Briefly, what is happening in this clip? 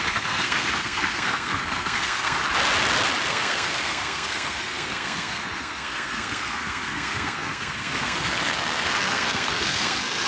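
Wind rushing over a phone held up through an SUV's open moonroof at highway speed, buffeting the microphone in uneven swells, with the vehicle's road noise underneath.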